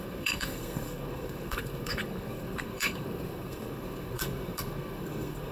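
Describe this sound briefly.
Metal spoon clinking against a small glass bowl while stirring tuna and mayonnaise.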